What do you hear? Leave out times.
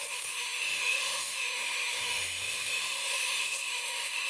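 A few clicks and knocks of handling at a glass bowl.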